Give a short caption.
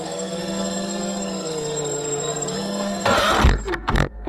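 ZMR 250 racing quadcopter's motors and propellers whining steadily, heard from its onboard camera, the pitch wavering slightly.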